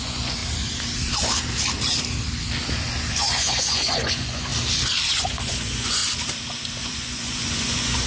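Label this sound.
hose spray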